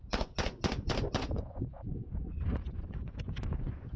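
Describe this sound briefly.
Carbon-alloy DIY MAC 9mm upper firing strings of rapid shots.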